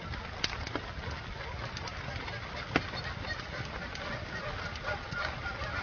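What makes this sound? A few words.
goose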